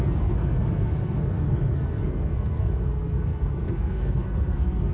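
Steady low rumble of a Boeing 737-800's engines and wheels, heard inside the cabin as the airliner rolls along the ground with flaps extended.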